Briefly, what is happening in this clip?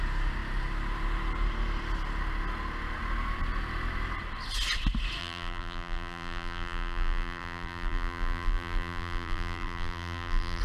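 Go-kart running at racing speed: steady motor and tyre noise with a deep rumble, pitch shifting a little as it goes.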